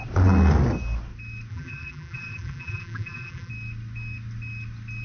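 Dashboard warning buzzer of a 1988 Toyota FJ62 Land Cruiser beeping in short, evenly spaced high pulses about twice a second over a steady low hum, with a click and a brief rustling thump near the start.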